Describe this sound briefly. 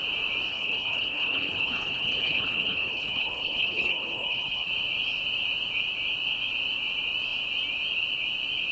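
A dense chorus of spring peepers: many high-pitched peeps overlapping into one steady, shrill ring.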